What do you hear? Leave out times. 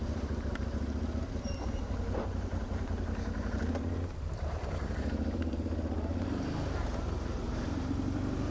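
Quad bike (ATV) engine running under way on a muddy forest track.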